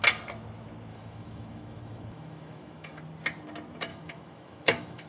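Hand tools clicking and knocking on metal during suspension work: a sharp knock just after the start, a quick run of lighter clicks around three to four seconds, and another sharp knock near five seconds, over a faint steady hum.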